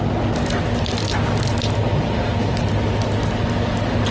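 Wet cloth towel being wrung out by hand, water squishing out and spattering in a few short drips and splashes, over a steady low hum.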